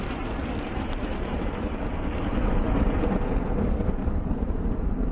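Minotaur I rocket's solid-fuel motor during liftoff and climb: a steady, deep rumble of rocket exhaust that grows louder about two and a half seconds in.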